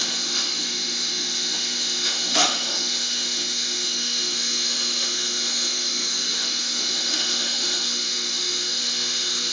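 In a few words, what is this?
fume extractor fan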